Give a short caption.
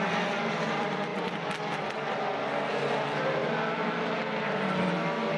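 DTM race cars' V8 engines lapping the circuit, several cars heard at once in a continuous loud drone, their pitch rising and falling as they accelerate, shift gears and pass.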